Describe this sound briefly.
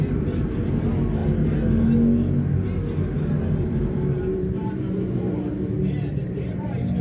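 Racing car engines running around a dirt oval.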